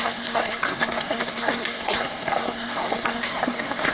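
Dog lapping water from a bowl: a run of small, wet, irregular clicks and slurps.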